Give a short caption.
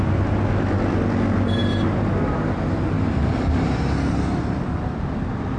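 Motorcycle engines of a group of sport bikes running and revving on an open road, over general traffic noise, with a couple of short horn toots.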